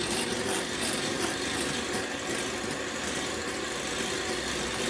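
Electric hand mixer running steadily on a low speed, its twin wire beaters whisking chilled, partly frozen cream in a glass bowl at the start of whipping.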